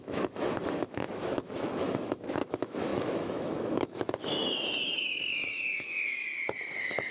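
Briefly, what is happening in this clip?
Fireworks display: a rapid, irregular string of sharp bangs from bursting aerial shells.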